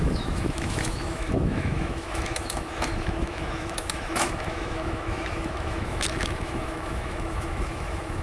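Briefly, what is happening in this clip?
A bicycle being ridden, heard from a phone riding along with it: a steady rumble of wind on the microphone and rolling noise.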